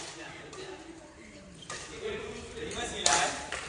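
A badminton racket hitting a shuttlecock once, about three seconds in, over faint voices in the hall.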